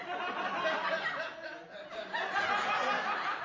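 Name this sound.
laughter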